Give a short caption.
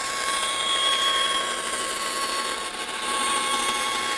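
Bandsaw running with a steady whine while its blade cuts a thin 3.5 mm strip of jequitibá wood, fed by hand.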